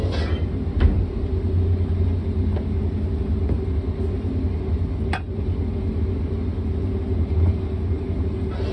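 A steady low rumble with a faint hum, broken by two sharp clicks: one about a second in and one just past the middle.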